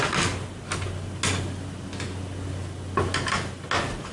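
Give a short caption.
Irregular clicks and taps of a screwdriver on small screws and hard plastic as the cover of an Asus Sabertooth Z87 motherboard is unscrewed and taken apart.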